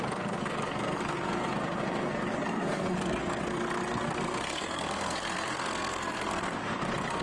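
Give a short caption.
Loader tractor's engine running steadily while it lifts and pushes a car onto a trailer.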